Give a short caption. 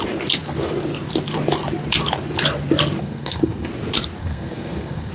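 Close-up eating sounds of rice and rohu fish curry eaten by hand: wet chewing and lip smacking with many irregular sharp clicks, plus fingers working rice on a plate.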